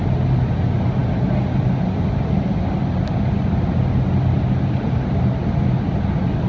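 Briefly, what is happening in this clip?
Steady loud roar of a glass factory floor with running furnaces, with a constant low hum underneath.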